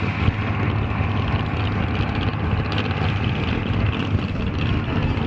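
Engine of a lifted Dodge pickup on huge tires running steadily and loudly as it drives along a tough truck track.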